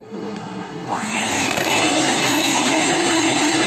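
Scarlett electric hand mixer starting up and beating heavy whipping cream with condensed milk in a glass bowl. Its motor whine rises in pitch over the first second and a half, then runs steady as the cream is whipped to a mild thickness.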